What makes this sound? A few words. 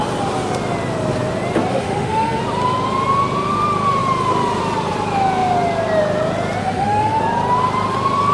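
siren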